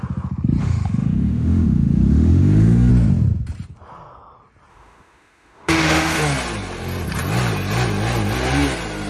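Single-cylinder sport motorcycle engine pulsing at idle, then revving up and back down over a couple of seconds before fading away. After a sudden cut, a motorcycle engine revs unevenly under a loud rushing noise.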